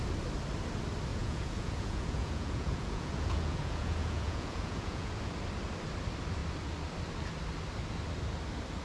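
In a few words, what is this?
waterfall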